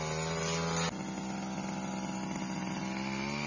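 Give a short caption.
Backpack brush cutter engine running at cutting speed as it mows grass, its note wavering with the load.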